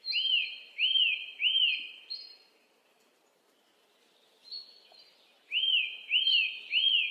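Bird-like chirps: three quick arched high notes in a row, then after a quiet gap, three more near the end.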